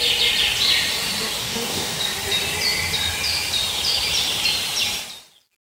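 Woodland ambience: small birds chirping and twittering over a soft steady hiss. It fades in at the start and fades out shortly before the end.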